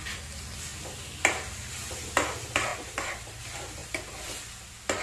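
Steel spoon stirring and scraping in a metal kadai as mashed roasted eggplant is mixed into tomato masala, with several sharp clinks of spoon against the pan and the masala sizzling underneath.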